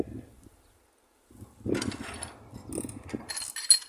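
Hand tools working on metal pump fittings: irregular clicking, scraping and rattling in bursts after a short quiet gap, with a sharp metallic click near the end.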